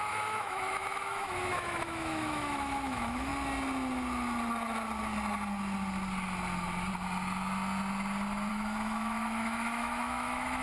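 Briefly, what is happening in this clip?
BMW race motorcycle's engine under racing load, its pitch climbing as the bike accelerates and dropping as it slows for corners, three rises and two falls.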